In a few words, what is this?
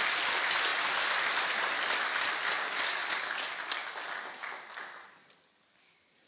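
applause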